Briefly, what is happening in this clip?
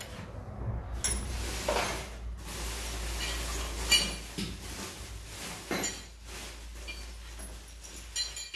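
Clutch friction plates and steel plates of a Mondial Drift 250 motorcycle engine being slid one after another onto the clutch basket: repeated light metallic clinks and clatter, some with a short ring.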